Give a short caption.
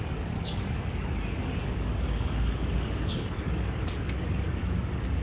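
Outdoor ambience: a steady low rumble with short, high bird chirps now and then.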